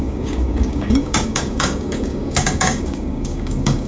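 A metal fork clicking and tapping against a plastic container and dishes, a scatter of short sharp clicks at uneven intervals, the loudest a little before the three-second mark, while bread is dipped in beaten egg for French toast.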